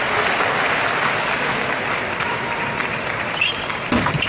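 Steady crowd noise and applause in the arena. Near the end comes a brief squeak, then a quick run of sharp table tennis ball clicks off bat and table as the serve and return are played.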